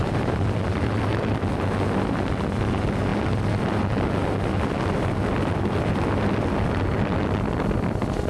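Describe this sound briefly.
DJI quadcopter drone hovering just above the pavement: a loud, steady rushing noise of propeller wash with a low, slightly wavering motor hum.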